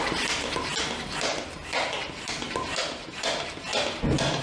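Bicycle hand pump inflating an inner tube through a newly fitted valve, a sharp click on each stroke, about two a second. The tube holds air, so the replacement for a valve that stuck open is sealing.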